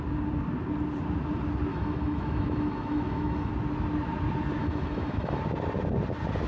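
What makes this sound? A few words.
train horn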